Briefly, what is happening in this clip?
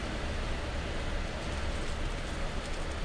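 Steady low rumble inside the passenger cabin of a Comil Invictus DD double-decker coach on a Scania K440IB chassis: engine and running noise, with a hiss over it.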